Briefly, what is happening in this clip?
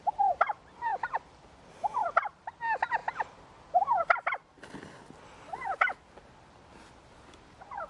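Two white domestic turkeys calling back and forth: a long run of short, pitched calls broken by several louder rattling gobbles.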